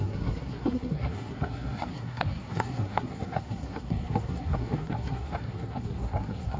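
Hooves of a team of draft horses clip-clopping on an asphalt road as they pull a wagon at a walk, an even beat of about two to three strikes a second.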